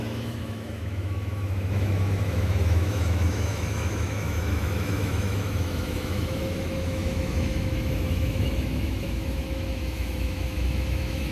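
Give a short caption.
Heavy diesel engines of loaded coal dump trucks and mining machines running with a steady low rumble.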